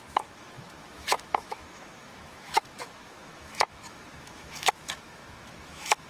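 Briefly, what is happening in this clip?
Kitchen knife slicing a carrot lengthwise into strips on a round wooden chopping board, each cut ending in a sharp tap of the blade on the wood.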